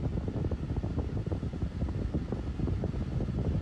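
Steady rushing of a car's air-conditioning blower inside the cabin, with scattered soft knocks and rustles.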